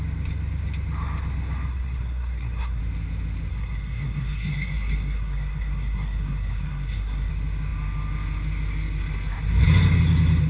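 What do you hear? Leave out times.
Mercedes 560SEL V8 running at a steady idle, heard from inside the stripped cabin.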